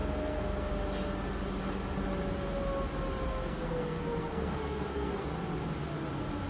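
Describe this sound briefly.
Ride noise inside a New Flyer C40LFR bus with a Cummins Westport ISL-G natural-gas engine and Allison B400R6 transmission: engine and drivetrain running under way with a steady hum and whine.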